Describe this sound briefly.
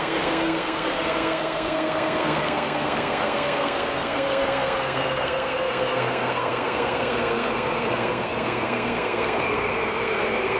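Yellow Seibu electric commuter train running past: wheels clattering on the rails with a whine that falls slowly in pitch.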